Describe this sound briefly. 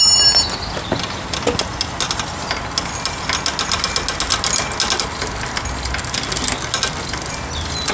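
Bicycle drivetrain turned on a workstand while the Shimano Deore XT rear derailleur is being adjusted: the chain runs over the cassette and through the derailleur, with spells of rapid metallic ticking and single sharp clicks.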